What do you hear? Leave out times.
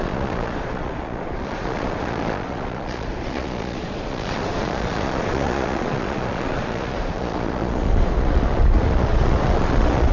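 Small ocean waves breaking and washing up over wet sand in a steady hiss of surf.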